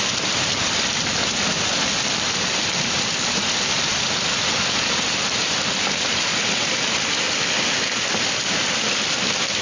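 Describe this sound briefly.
Torrential rain mixed with hail pelting a paved street and lawn: a dense, steady hiss of drops and pellets that never lets up.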